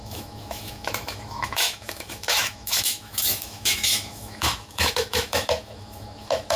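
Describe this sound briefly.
Irregular sharp clicks, taps and light scrapes of a glass jar and hands working over a plate of sauce-glazed baby octopus.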